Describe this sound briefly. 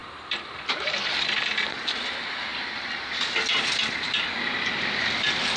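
Level-crossing barrier boom lifting.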